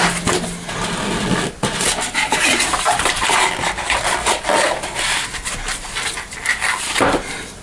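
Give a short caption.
Shrink wrap on a cardboard Leaf Flash baseball card box being slit with a box cutter and torn off, crinkling as it is handled.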